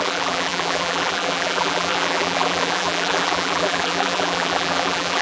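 Rushing water of a mountain river's whitewater rapids, a steady, even rush with no breaks.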